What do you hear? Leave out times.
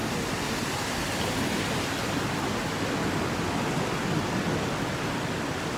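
Heavy rain falling steadily in a continuous hiss during a thunderstorm.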